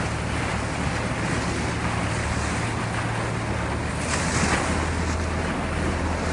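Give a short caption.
Boat under way: a steady low engine hum under water splashing and rushing along the hull, with wind buffeting the microphone.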